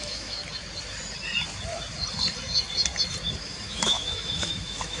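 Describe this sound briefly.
Forest undergrowth ambience: high insect chirping coming and going over a steady low rumble, with a few light clicks and rustles.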